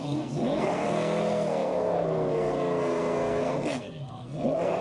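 McLaren F1 GTR Longtail's BMW V12 revving as the car pulls away slowly. The revs climb in the first second, hold high for a few seconds, drop about four seconds in, then climb again near the end.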